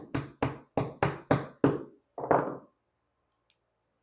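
Small hammer tapping a glued wooden toy wheel onto its wooden axle: about eight quick taps, roughly three a second, the last one a little apart about two and a half seconds in.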